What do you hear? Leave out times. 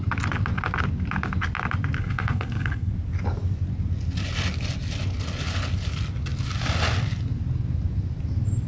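Black plastic bag crinkling as it is handled.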